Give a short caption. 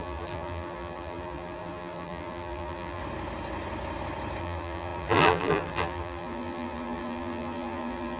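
Mack LEU garbage truck's diesel engine idling steadily.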